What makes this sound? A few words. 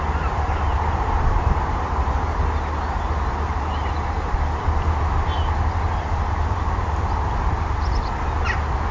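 bird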